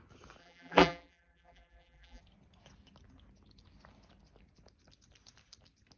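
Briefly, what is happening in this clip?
Mini dachshunds chewing and crunching their food: many small crisp crunches with short pauses.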